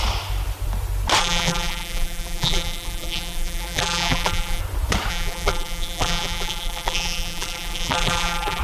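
Badminton rackets striking a shuttlecock back and forth in a rally, a sharp hit every second or two, with short high squeaks of shoes on the court mat and a steady low hum underneath.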